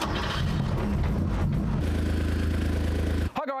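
Porsche 911 Carrera 3.2 air-cooled flat-six on 46mm IDA Weber carburettors starting up: it fires at once and runs unevenly for about two seconds, then settles into a steady, even note until it cuts off sharply near the end, where speech begins.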